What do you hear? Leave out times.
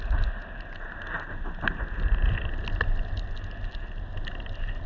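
Muffled low rumbling and sloshing of water around a camera held underwater while wading in shallow sea water, with scattered small clicks and ticks.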